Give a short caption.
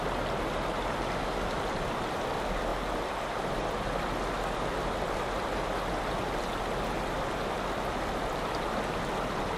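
Steady rushing noise like running water, even throughout, with no separate splashes, blows or calls standing out.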